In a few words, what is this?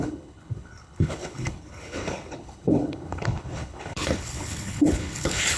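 sizzling flatbread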